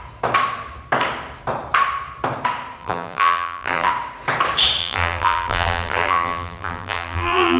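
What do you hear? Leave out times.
A long table tennis rally.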